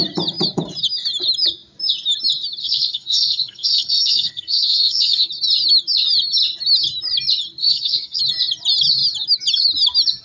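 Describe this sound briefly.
A flock of baby chicks peeping nonstop, a dense chorus of short, high chirps.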